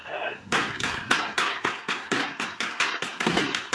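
A brief shout, then, from under a second in, a rapid and uneven volley of sharp gunshots, about five or six a second: prop guns firing blanks.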